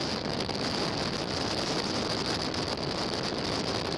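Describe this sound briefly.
Steady wind rush on the microphone of a camera mounted on a moving motorcycle, mixed with road and engine noise at cruising speed.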